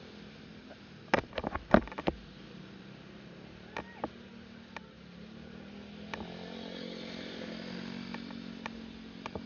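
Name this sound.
motor scooter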